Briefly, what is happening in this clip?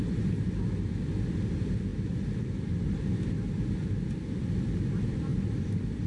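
Steady cabin noise of an Airbus A320-214 in flight, heard from inside the cabin: the even, low-pitched roar of its CFM56 engines and the airflow over the fuselage, unchanging throughout.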